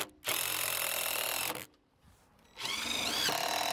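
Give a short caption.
Cordless drill driving screws through an RV awning arm's mounting bracket into the coach wall, in three runs with short pauses between. In the last run the motor's pitch rises and falls.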